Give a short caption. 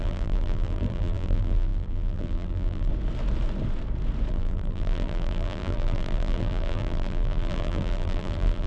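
Steady rain on a moving car, mixed with tyre and road noise from driving on wet streets and a low rumble underneath.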